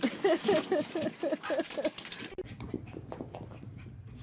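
A dog giving a quick run of about eight short whining cries, each bending up and down in pitch, over the first two seconds. About two and a half seconds in, the sound changes abruptly to a quieter low steady hum with faint clicks.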